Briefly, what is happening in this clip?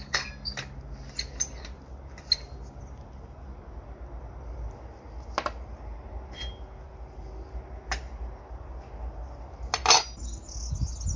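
Light metallic clicks and clinks as the cap nut and vented hood of a Hasag 351 L petrol lamp are unscrewed and handled, with one louder clink late on. Birds chirp in the background.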